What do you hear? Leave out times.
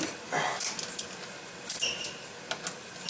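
Scattered metallic clicks and clinks of a wrench loosening the drain plug on the transmission pan of a Mercedes 722.6 automatic.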